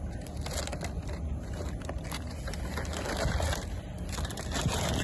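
Aluminium foil crinkling and crackling as it is peeled off the sealed rim of a dum biryani pot, breaking the dum seal. It comes in irregular bursts that grow louder in the second half.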